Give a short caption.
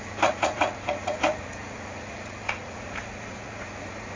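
Whole spices tempering in hot oil in a nonstick frying pan, giving sparse sharp crackles and clicks.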